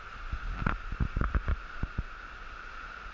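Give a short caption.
Whitewater rapids of a river in spate rushing over rocks, a loud steady roar. Several times it is overlaid by short bouts of low buffeting on the microphone.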